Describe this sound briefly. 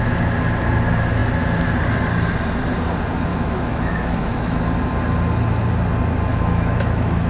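Nishitetsu electric commuter train running and slowing almost to a stop at a station, heard from inside the front car: a steady low rumble of wheels and running gear, with a few faint clicks.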